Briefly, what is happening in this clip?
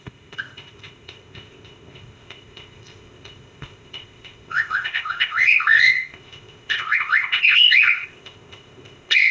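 Whiteface cockatiel singing.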